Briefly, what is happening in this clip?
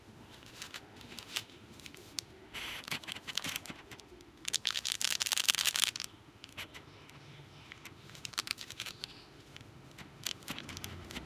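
Plastic candy wrapper crinkling and crackling as it is twisted and torn open by hand.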